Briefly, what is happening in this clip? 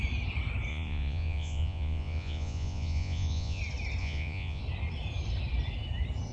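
Several birds chirping and calling over one another, many short notes falling in pitch, over a steady low rumble.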